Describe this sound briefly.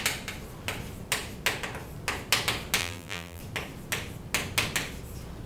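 Chalk writing on a blackboard.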